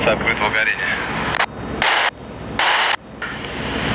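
Indistinct voices at a fire scene in the first second, then two sudden, short bursts of hiss about half a second long each, with quieter gaps between them.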